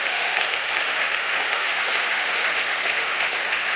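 Audience applauding: dense, steady clapping that begins to fade near the end.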